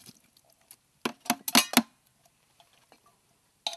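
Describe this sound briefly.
Tin can of sweetcorn being tipped and knocked out over a plastic bucket.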